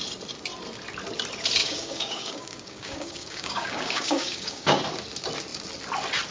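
Fish sizzling on a wire grill over glowing charcoal, an irregular crackle with scattered sharper pops.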